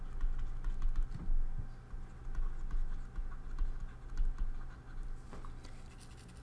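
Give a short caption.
Stylus tapping and scratching on a graphics tablet as words are handwritten: a run of small, irregular clicks over a steady low hum.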